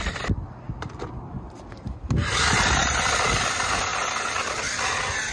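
Rough, rasping noise of a toy RC motorcycle's small electric motor and plastic wheels running over pavement. It drops away for a moment, then comes back louder about two and a half seconds in.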